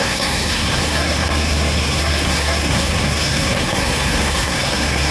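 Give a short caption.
Chunks of raw beef frying in hot oil with onions and spices in a wok: a steady sizzling hiss, with a low steady hum underneath.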